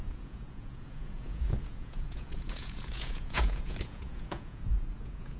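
Foil wrapper of a trading-card pack crinkling and tearing as it is opened by hand, with irregular crackles, busiest about two and a half to three and a half seconds in.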